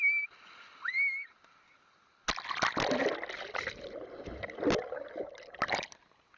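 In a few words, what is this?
splashing water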